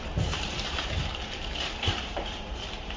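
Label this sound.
plastic bag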